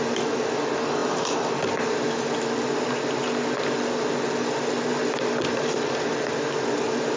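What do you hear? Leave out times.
Hand squishing and rubbing wet marinade paste into a whole fish in a plastic tub, with small, irregular wet clicks, over a steady low hum.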